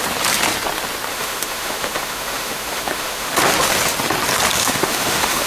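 Footsteps and rustling in leaf litter and undergrowth, with a louder crunch about three seconds in followed by a second or so of brushing through leaves.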